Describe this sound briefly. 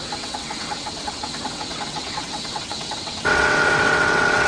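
Wilesco D222 live-steam toy engine running steadily on slow tick-over: a soft hiss with a faint fast beat.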